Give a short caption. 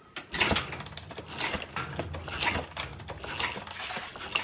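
A pit bike's small single-cylinder four-stroke engine is turned over by its kickstarter to check compression after the valves and cam timing were reset.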